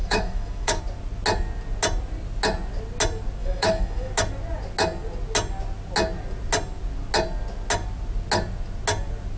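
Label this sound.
clock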